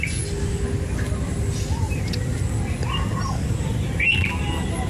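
Outdoor ambience with a steady low rumble, broken by short bird chirps: one sharp call right at the start and another about four seconds in, with a few fainter calls between.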